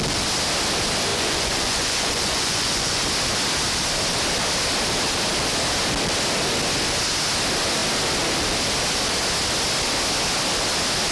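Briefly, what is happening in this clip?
Loud, steady wind rush on the microphone of a motorcycle travelling at highway speed.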